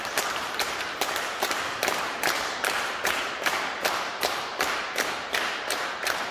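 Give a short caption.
Audience applauding.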